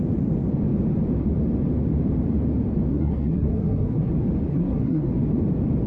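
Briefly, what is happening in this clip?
Steady low rumble of jet airliner cabin noise in flight: engine and airflow heard from a passenger seat.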